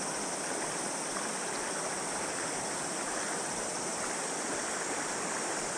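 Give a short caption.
Steady rush of a fast river current foaming over rocks in a shallow riffle, an even, unbroken water noise.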